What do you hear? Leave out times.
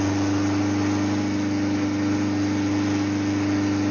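Supercharged 1600 cc air-cooled VW Beetle flat-four (AMR500 supercharger on a stock long block) running on a chassis dyno at steady engine speeds.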